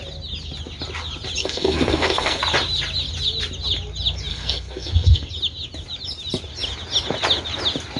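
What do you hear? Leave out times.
A brood of day-old Noiler broiler chicks peeping continuously in short, high chirps, with a few dull knocks from handling scattered through.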